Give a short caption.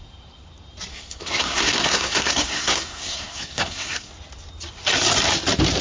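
Sheet of rigid foam insulation board being cut and handled: scraping, squeaking and rubbing in long bursts, with a few sharp snaps and knocks.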